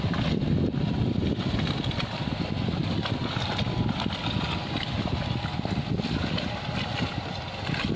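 Steady low rumbling noise aboard a small boat at sea, with wind buffeting the microphone and a faint steady hum underneath.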